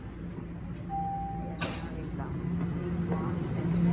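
Toronto subway train running as it slows into the station, a steady low rumble and motor hum. A short high tone sounds about a second in, followed by a sharp click.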